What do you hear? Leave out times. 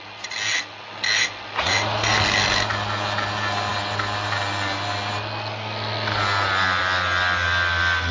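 Angle grinder with an abrasive disc grinding rust off a steel hatchet head: a steady high motor whine over the rasp of the disc on the metal, cutting out abruptly several times.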